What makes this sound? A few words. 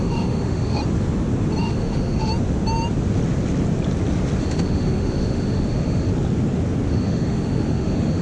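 metal detector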